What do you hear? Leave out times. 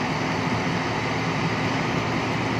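JCB crawler excavator's diesel engine running steadily as its hydraulics move the boom and bucket.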